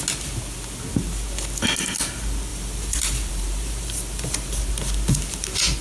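Scattered light clicks and taps of paper and planner pieces being handled, about eight over a few seconds, over a faint low hum.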